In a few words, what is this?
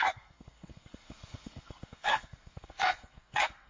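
dog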